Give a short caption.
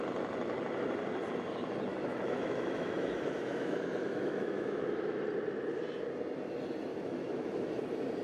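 Simulated diesel truck engine sounds from the sound modules of scale RC trucks, running steadily over the hum of a busy hall.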